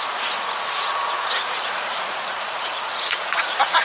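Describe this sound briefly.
Outdoor ambience on an open field.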